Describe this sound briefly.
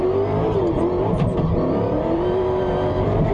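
Toyota Hilux Dakar rally truck's V8 engine heard from inside the cabin at full speed, its revs climbing and dropping over and over through the gears. Frequent knocks and rattles come from the truck going over the rough track.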